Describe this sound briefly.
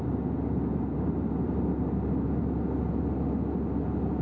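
Steady cabin noise of an Airbus A319 in flight.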